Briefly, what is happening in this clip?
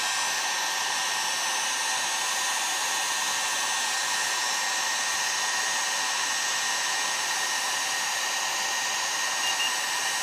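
Heat gun running steadily, blowing hot air onto the aluminium crankcase around the bearing bore to expand it so the tight crankshaft bearing can be driven in.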